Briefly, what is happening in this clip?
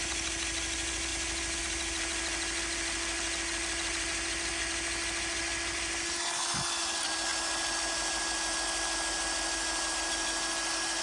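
Cordless drill boring into the steel locking collar of a seized PTO shaft yoke.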